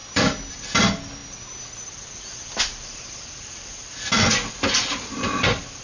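Hard clanks of metal and glass at an opened stainless pressure canner full of canning jars: six sharp knocks, two close together at the start and a cluster near the end, each leaving a faint high ringing.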